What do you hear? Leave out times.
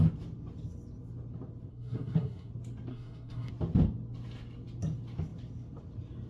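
Someone rummaging in kitchen cupboards and drawers.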